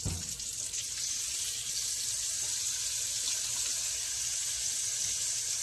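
Seasoned tilapia fillets sizzling in hot oil in a nonstick skillet, a steady frying hiss, with a low thump under half a second in.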